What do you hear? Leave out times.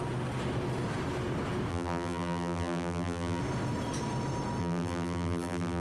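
Freight tank cars rolling past on the rails, wheels rumbling steadily.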